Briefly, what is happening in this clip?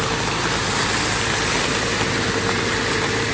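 Heavy rain pattering down over a flooded street, with a low steady engine hum from vehicles wading through the water underneath.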